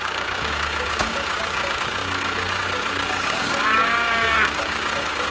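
A cow mooing once, about four seconds in, over a steady hiss and a low pulsing hum.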